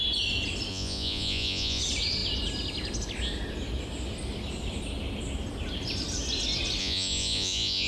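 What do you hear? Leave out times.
A dense chorus of many small birds chirping and twittering over one another without a break, over a steady low rumble.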